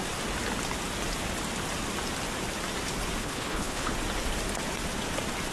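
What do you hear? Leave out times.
Steady rain falling: an even hiss with scattered drops tapping.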